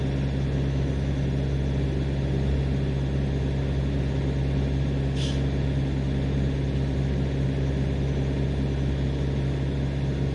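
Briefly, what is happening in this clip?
Steady engine hum from a parked refrigerated delivery truck, running evenly without change.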